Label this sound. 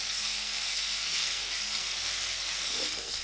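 frying vegetables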